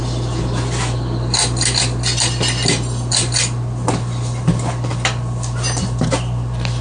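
Ceiling fans running with a steady low motor hum, with a scatter of irregular sharp, light clicks over the middle few seconds.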